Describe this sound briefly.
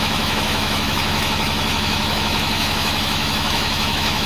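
Bandsaw mill running with a steady hum and hiss as its blade saws along a beam of Bayur wood.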